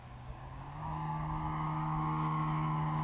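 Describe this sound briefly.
3D Hobby Shop 95-inch Extra 330 RC aerobatic plane flying a pass.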